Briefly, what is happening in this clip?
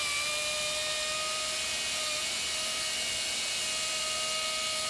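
Pneumatic wet polisher clamped in a GPW-A01 air beveling machine, running while it bevels the edge of a granite slab: a steady air-motor whine over a strong hiss of exhaust air.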